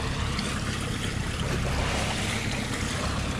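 Steady wind rumble on the microphone over water sloshing against a boat's hull.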